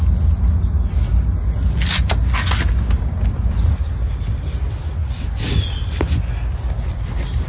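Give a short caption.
A steady, high insect trill.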